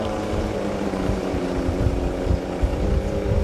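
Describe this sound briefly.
18 HP outboard motor on a tunnel racing boat running flat out, a steady engine drone whose pitch sags slightly a few times.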